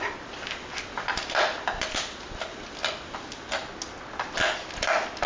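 A dog chewing and gnawing on a chew held between its front paws: irregular sharp crunching clicks, some louder than others, with short pauses between them.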